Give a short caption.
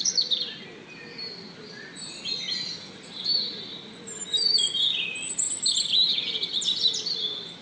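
Birds chirping and singing.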